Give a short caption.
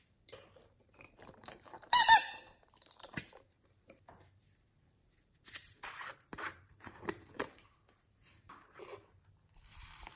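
Small plastic toy containers being handled and opened with the fingers.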